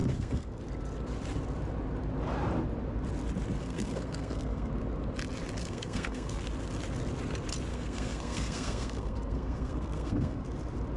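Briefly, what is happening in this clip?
Bubble wrap crinkling and crackling as it is handled and unwrapped.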